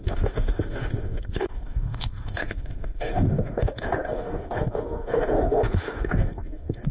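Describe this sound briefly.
Underwater sound picked up by a camera in its waterproof housing.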